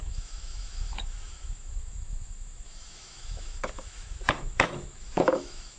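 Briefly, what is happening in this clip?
Scattered sharp knocks and taps on a wooden workbench as leather pieces and hand tools are handled and set down, a dozen or so spread out with some in quick pairs. A low rumble and a steady high whine run underneath.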